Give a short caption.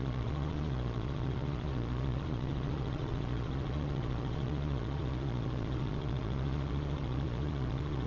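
Cabin noise of a Robinson R44 helicopter in flight: the steady drone of its piston engine and rotors, with a strong low hum.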